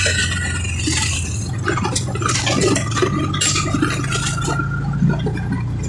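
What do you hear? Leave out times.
Vehicle engine running steadily while driving, heard from inside the cabin, with scattered rattles, clinks and short squeaks from the interior as it rides over the road.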